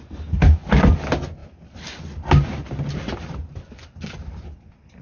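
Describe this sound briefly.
Large cardboard box being cut open and unfolded by hand: irregular knocks and thuds of stiff cardboard flaps, with scraping and rustling of cardboard between them.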